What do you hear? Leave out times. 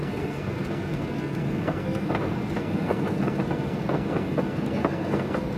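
Cabin noise of a Boeing 737-800 taxiing, heard over the wing: the steady hum of its CFM56 engines at low thrust, with frequent light knocks and rattles as the wheels roll over the taxiway.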